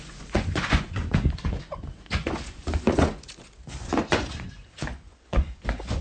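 Footsteps over junk and litter on a floor: an irregular run of knocks, thuds and rustling, about two a second.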